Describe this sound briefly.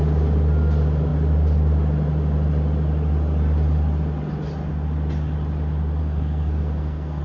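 Express passenger train rolling past and pulling away on the rails: a steady low rumble and hum that slowly fades as it recedes.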